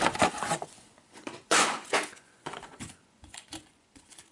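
Irregular clicks and crackles of a clear plastic blister pack and a 1:64 diecast toy monster truck being handled and set down, the loudest a single sharp click a little under two seconds in, then fainter ticks.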